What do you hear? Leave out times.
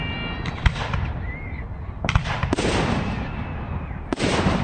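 Aerial firework shells bursting one after another.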